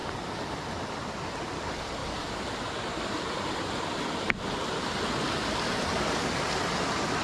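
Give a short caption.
River rapids rushing steadily over and between boulders, with a low rumble of wind on the microphone.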